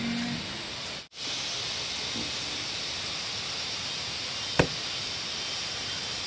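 A steady hiss with a single sharp click near the middle; the sound cuts out for an instant about a second in.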